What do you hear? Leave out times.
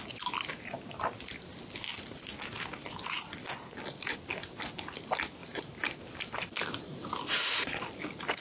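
Close-miked eating of a croffle (croissant-dough waffle): crunchy bites into the crisp pastry and chewing, heard as many small, irregular crackles.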